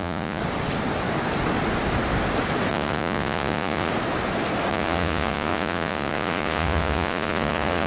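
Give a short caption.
Ocean surf washing up a sandy beach, a steady rush, with wind buffeting the microphone.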